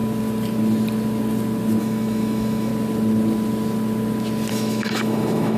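Steady electrical hum of a break room's vending machines and drink coolers, several fixed tones held level throughout. A few light clicks about five seconds in.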